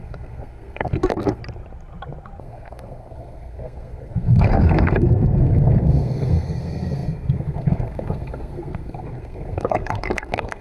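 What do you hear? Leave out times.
Underwater scuba breathing through a regulator.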